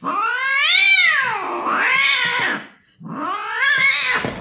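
Scottish Fold kitten giving two long, drawn-out meows, each rising then falling in pitch, the first with two swells, separated by a short pause about three seconds in.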